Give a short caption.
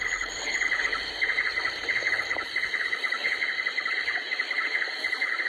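Rainforest ambience: a dense chorus of insects trilling steadily, with a high pulsing trill repeating rapidly and a constant high buzz above it.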